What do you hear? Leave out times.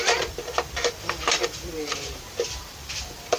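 Scissors cutting into a thin plastic bottle: a run of irregular, sharp snips and crackles of the plastic.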